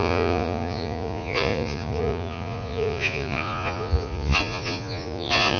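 A pigeon cooing in a run of short, low, repeated notes, with a few sharp metal clinks as tongs knock against the inside of a steel charcoal chimney starter; the loudest clink comes about four and a half seconds in.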